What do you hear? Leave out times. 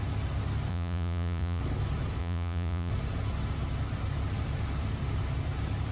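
Engine drone, loud and steady at a constant speed, deep and low-pitched.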